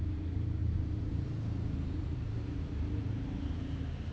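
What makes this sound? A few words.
rumble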